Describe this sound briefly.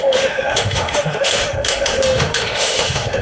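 Kitchen knife chopping fresh coriander on a chopping board.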